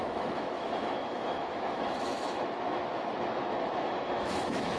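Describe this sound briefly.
Mercedes-Benz Citaro K city bus under way, heard from inside the passenger cabin: a steady engine and drivetrain drone with a constant whine.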